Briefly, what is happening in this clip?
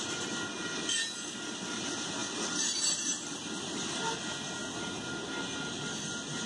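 Freight cars rolling past: a steady rumble and rattle of steel wheels on the rails.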